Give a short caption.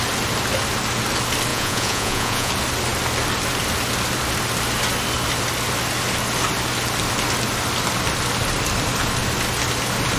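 Steady rain falling on shallow water over stones: a dense, even patter of drops with scattered small plinks, a faint low hum underneath, and three brief louder bumps along the way.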